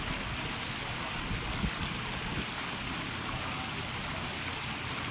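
Steady rushing of water along the bay shore, with uneven low rumbles underneath.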